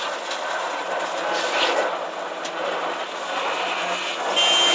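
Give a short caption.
Construction-site machinery running during a concrete pour: a steady mechanical din from the concrete boom pump and truck mixers.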